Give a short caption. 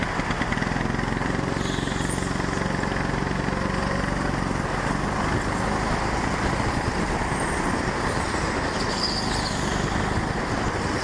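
Go-kart engine running at racing speed, heard from a camera mounted on the kart under a loud, steady rush of noise; the engine's pitched note comes and goes as the kart laps.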